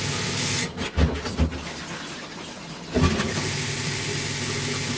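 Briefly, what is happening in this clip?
Kitchen tap running cold water into a metal pot of just-boiled eggs, to cool them and stop them cooking.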